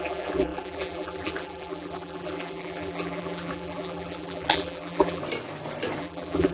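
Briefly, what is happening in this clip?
Chicken and tomato stew bubbling at a simmer in a pot as its liquid cooks down, with a few knocks of a wooden spatula against the pot.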